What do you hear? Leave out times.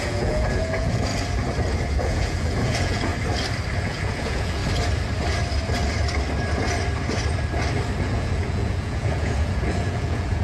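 Street tram pulling away along street tracks, its motors whining and rising in pitch as it gathers speed, with wheels clicking over rail joints and crossings.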